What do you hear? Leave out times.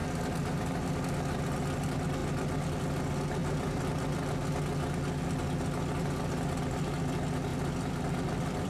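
Gas-engined 4WD pulling truck at full throttle under load.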